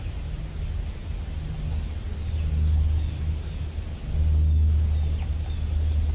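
Outdoor ambience: a low, uneven rumble, a steady high insect drone that pulses about every second and a half, and a few faint bird chirps.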